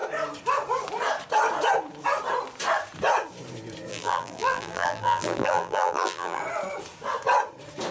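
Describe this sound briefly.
Several dogs barking in repeated, overlapping bursts.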